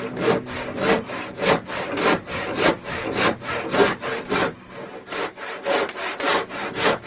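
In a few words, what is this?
hand saw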